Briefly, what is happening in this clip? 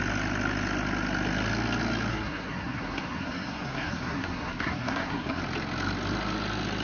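Diesel engines of a JCB 3DX backhoe loader and a tractor running, the engine speed stepping up and down several times as the loader scoops and lifts sand.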